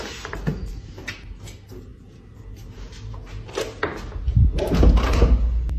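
Knocks and rubbing of a glass balcony door being opened as a husky noses through it, with a louder muffled low rumble of handling about four and a half seconds in.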